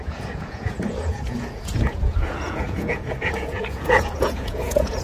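A Dogue de Bordeaux panting while it mouths and chews a fabric pig toy, with scattered short soft knocks and rustles.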